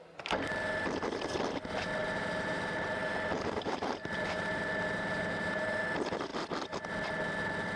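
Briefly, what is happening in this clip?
Drill press running a step drill bit through the wall of a steel square tube: a steady cutting sound with a high ringing squeal.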